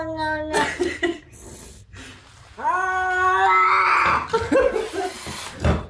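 Frightened cat giving long, drawn-out warning yowls: one ends about half a second in, another starts about two and a half seconds in and breaks into a hiss. A single thump near the end.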